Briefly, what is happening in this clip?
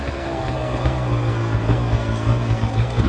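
Enduro dirt bike engine revving up and down several times as the rider tries to get moving. Its pitch drops off, holds lower.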